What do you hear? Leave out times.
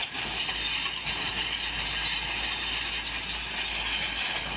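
Epiroc (Atlas Copco) hydraulic rock breaker on a Volvo EC210D excavator hammering rock with rapid blows, over the excavator's diesel engine.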